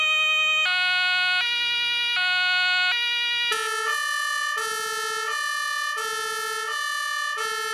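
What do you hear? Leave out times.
German two-tone emergency warning signal ("tatü-tata") of a Mercedes Sprinter fire command vehicle, from its Typ 624 tone-sequence unit and GM2298 Martinhorn.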